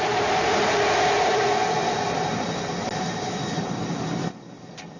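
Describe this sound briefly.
Rocket engine roar from Starship SN15's methane-fuelled Raptor engines during the landing burn.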